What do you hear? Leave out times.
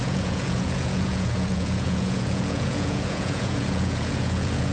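Supercharged engine of a 2WD pulling truck (a Dodge Rampage) running at a steady low speed: a loud, even drone.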